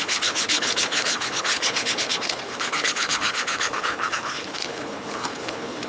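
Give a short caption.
Felt-tip marker scribbling fast back and forth on paper to colour in a drawing, in runs of quick strokes with short pauses between.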